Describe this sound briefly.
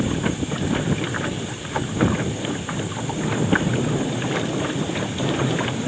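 Wind buffeting the microphone over choppy water lapping and slapping against a small boat's hull, an uneven rumble with scattered small splashes.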